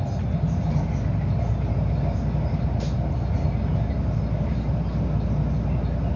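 Bus engine running and road noise heard from inside the passenger cabin, a steady low rumble. A single sharp click sounds about three seconds in.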